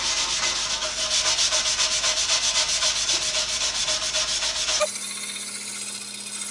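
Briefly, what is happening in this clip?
A stiff scrub brush scrubbing a cast iron bandsaw table wet with Boeshield T-9, in rapid back-and-forth strokes, lifting rust.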